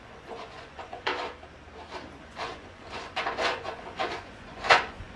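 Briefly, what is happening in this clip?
Irregular light clicks and knocks, with some rubbing, from hands working a metal fuel-line fitting under a motorcycle fuel tank through a cloth towel.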